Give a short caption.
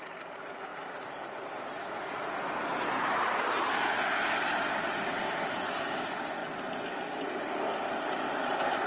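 Diesel buses passing close by, one after another.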